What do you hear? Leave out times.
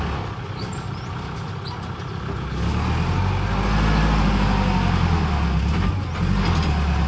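Compact diesel tractor engine running under load while pulling a disc harrow through loose sandy soil.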